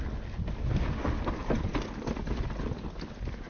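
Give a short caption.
Wind buffeting the microphone over the rumble and rattle of a mountain bike being ridden, with many small clicks and knocks from the bike over rough ground.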